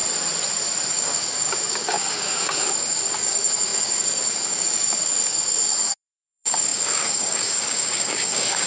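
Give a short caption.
Insects droning steadily at one high pitch over faint forest ambience, with a few faint ticks.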